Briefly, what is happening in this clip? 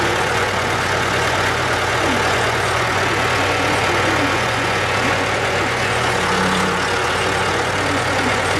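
Case 336 four-cylinder diesel engine of a 1976 Case 680E backhoe running steadily while the backhoe arm and bucket are worked hydraulically.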